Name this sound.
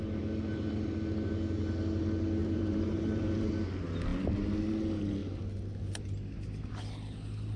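engine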